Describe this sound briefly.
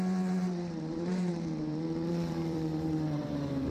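Mini racing motorcycle's small engine run hard at high revs, climbing in pitch under throttle and falling away into corners, with sudden dips at gear changes and quick blips, over and over through the lap.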